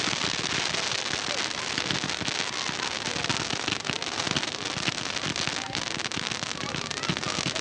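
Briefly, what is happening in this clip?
Low-noise display fireworks fired from the ground, hissing and crackling steadily with a dense patter of small pops and no big bangs.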